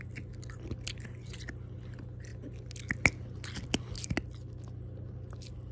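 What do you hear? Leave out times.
Close-up chewing and crunching of candy in the mouth: irregular sharp clicks and crackles, over a steady low hum.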